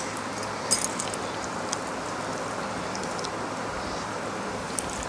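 Steady low room hum and hiss, with a few faint clicks and clinks of hands and bangles working rice on steel plates; one tap about a second in is slightly louder.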